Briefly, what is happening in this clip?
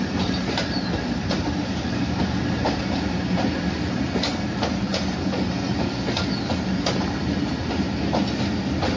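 Passenger coaches of an express train rolling past: a steady rumble of the wheels on the track, with irregular clacks as the wheels cross rail joints.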